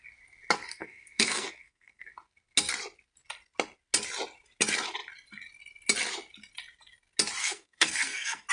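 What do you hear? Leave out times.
Metal spatula scraping and knocking against an iron kadai as mutton pieces are stirred and turned in the dry-frying (kasha) stage.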